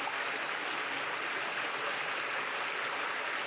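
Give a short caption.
Steady rush of running water, even and unbroken, with one brief click late on.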